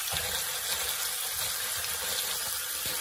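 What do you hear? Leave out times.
Pork and coconut cream sizzling and bubbling steadily in a frying pan as it is stirred with a wooden spatula, with a few soft knocks of the spatula against the pan.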